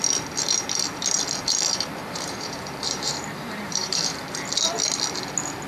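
Rattle inside a hollow plastic cat-toy ball, jingling in several short bursts as a kitten bats and bites at it.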